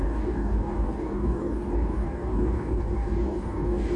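Cabin noise of a Boeing 737 MAX 8 taxiing, heard from a window seat over the wing: its CFM LEAP-1B engines at idle give a steady low rumble with a steady hum.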